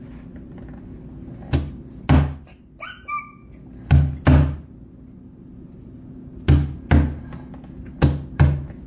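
A toddler's open hand slapping a wooden tabletop: eight dull slaps in four pairs, the two in each pair about half a second apart.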